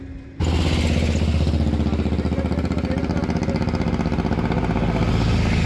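A motor vehicle's engine cuts in loudly about half a second in and runs with a rapid, even beat and a steady low hum.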